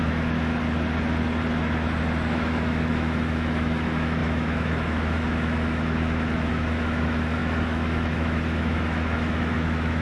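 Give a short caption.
Cessna 152's four-cylinder Lycoming engine and propeller droning steadily in flight, heard inside the cockpit as a loud, even low hum with a few fixed tones.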